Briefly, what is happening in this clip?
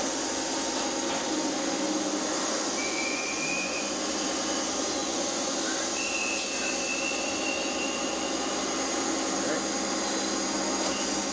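Mazak QT-250 CNC lathe running.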